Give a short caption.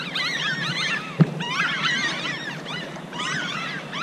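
A dense chorus of many wild animals calling at once, short squeaky rising and falling calls overlapping without a break.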